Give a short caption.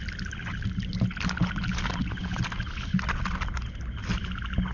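Frogs calling in a steady, pulsing night chorus.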